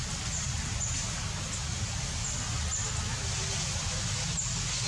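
Outdoor ambience: a steady low rumble with faint, short, high chirps scattered through it every half second to a second.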